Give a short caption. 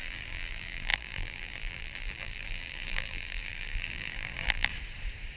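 Skis sliding over fresh snow.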